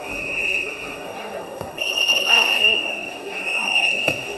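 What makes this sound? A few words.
whistle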